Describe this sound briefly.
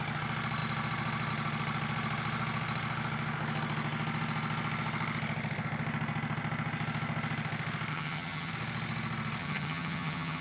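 The twin-cylinder Vanguard gas engine of a Grillo G131 walk-behind tractor running steadily.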